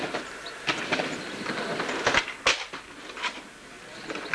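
Skateboards rolling over paving slabs, with several sharp clacks of boards striking the ground. The two loudest clacks come close together about two seconds in.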